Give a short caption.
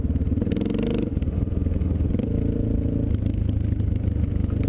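Dirt bike engine running while riding a gravel forest road, its pitch shifting several times as the throttle changes, with clatter from the rough surface.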